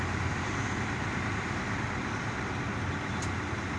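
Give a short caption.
Engine and road noise heard from inside a moving vehicle.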